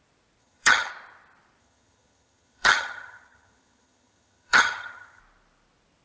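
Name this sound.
pistol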